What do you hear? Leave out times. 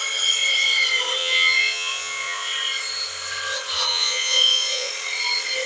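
Bauer corded compact circular saw running under load as its blade cuts through a sheet of plywood: a steady motor whine mixed with rough sawing noise.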